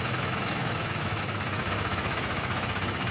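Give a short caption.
Portable engine-driven rice thresher running steadily while threshing rice, its engine and threshing drum keeping one constant mechanical sound.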